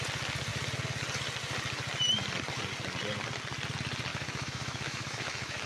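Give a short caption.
Steady rush of water from rain and flooded runoff.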